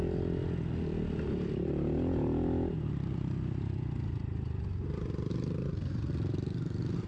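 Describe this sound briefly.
A Honda CRF110 pit bike's small single-cylinder four-stroke engine, heard close up while riding a dirt trail. Its note rises and falls with the throttle.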